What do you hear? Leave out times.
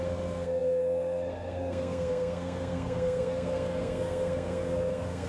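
Bobcat skid-steer loader's engine running steadily, heard from inside the cab.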